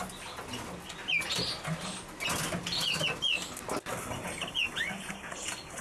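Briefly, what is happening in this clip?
Red mosaic canary hen building her nest: wings fluttering, and the nesting grass rustling and crackling as she works it into the plastic nest pan, with frequent short, high bird chirps scattered throughout.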